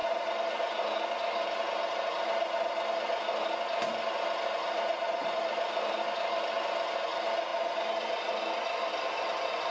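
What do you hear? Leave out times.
Scale RC Volvo L250G wheel loader lifting a model truck chassis, its small electric motors whirring steadily with a steady engine-like hum.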